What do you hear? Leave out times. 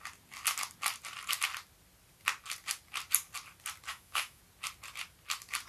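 Plastic 4x4 speedcube being turned rapidly by hand: flurries of quick clicking and clacking layer turns separated by short pauses.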